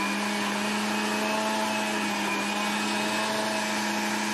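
Electric countertop blender running at a steady full speed, puréeing a handful of fresh leaves with water: a constant motor hum over the churning of the jar.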